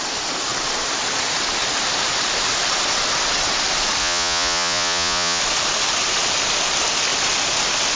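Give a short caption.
Small waterfall splashing in several streams over a fallen log onto rocks.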